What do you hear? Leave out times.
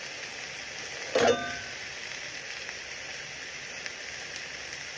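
Ham and chopped vegetables frying in a stainless steel skillet: a steady sizzle.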